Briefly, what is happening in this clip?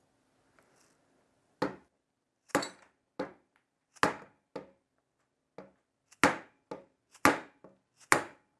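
Hammer taps on a steel pipe driver, seating a new roller bearing onto a Porsche 915 transaxle pinion shaft.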